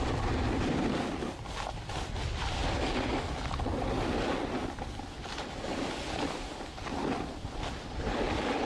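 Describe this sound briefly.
Wind buffeting a mouth-mounted GoPro during a snowboard descent, with the board's edges scraping over hard, tracked snow in repeated swells as it turns.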